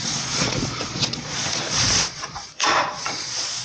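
Front door's rim night latch being worked: a faint click about a second in, then one sharp, loud click-knock near three seconds in.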